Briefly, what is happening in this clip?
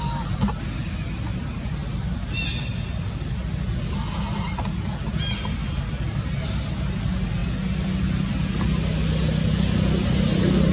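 Outdoor background.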